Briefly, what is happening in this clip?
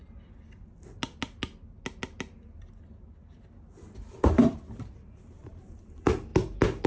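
Hard plastic toy weapon parts clicking and knocking as they are handled, the clicks coming in quick runs of three to five several times over, with a couple of heavier knocks among them.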